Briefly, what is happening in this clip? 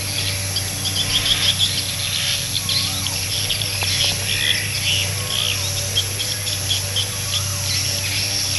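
Birds chirping and insects calling over a faint steady low hum.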